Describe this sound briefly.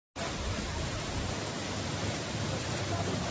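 Steady rushing noise like flowing or falling water, with no clear pitch.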